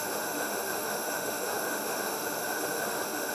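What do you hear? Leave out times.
Coleman 200A pressurized white-gas lantern burning with a steady hiss.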